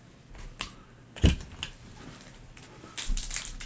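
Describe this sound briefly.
Crinkly packaging wrapper being torn open and handled.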